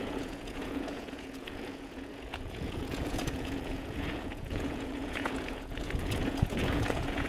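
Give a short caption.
Mountain bike rolling fast down a dirt singletrack: tyre rumble with scattered clicks and rattles from the bike, and at times the steady buzz of the Hope Pro 4 rear freehub while coasting.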